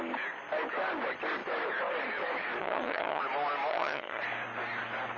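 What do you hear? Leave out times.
CB radio receiving skip on channel 28: garbled, hard-to-follow voices talking over one another through static and fading.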